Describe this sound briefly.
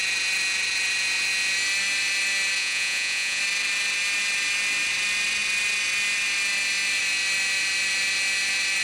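Align T-Rex 450 Pro electric RC helicopter in flight, heard from a camera mounted on its own frame: a loud, steady high whine from the brushless motor and drive gears, with the pitch wavering slightly as the power changes.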